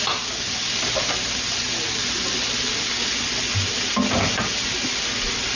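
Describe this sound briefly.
Chanterelle mushrooms and sliced ramps sizzling steadily in olive oil in a non-stick skillet. A slotted spatula scrapes and taps the pan a few times as they are stirred.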